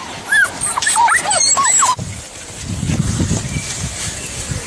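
A litter of puppies yipping and whining, many short, arching high cries overlapping, cut off abruptly about two seconds in. Faint low rustling follows.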